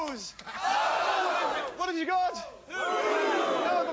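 Loud shouting call and response: a man's quick yelled calls, each answered by a long rising-and-falling yell from a studio audience, twice.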